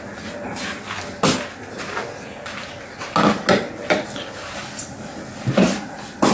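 Light knocks and clinks of dishes and cutlery, about six separate taps spread through a quiet stretch.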